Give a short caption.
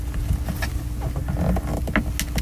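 Handling noises from stamping in a MISTI stamp-positioning tool: sharp plastic clicks and knocks as a clear stamp is inked and pressed onto cardstock. Two short stretches of rubbing come between them.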